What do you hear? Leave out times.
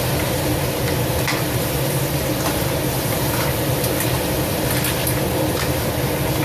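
Mantis shrimp and crabs being turned and stirred with tongs and a spatula in a frying pan, the utensils clacking against the pan now and then.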